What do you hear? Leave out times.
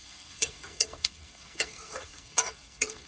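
Chopped onions frying in smoking-hot mustard oil, sizzling while they are stirred.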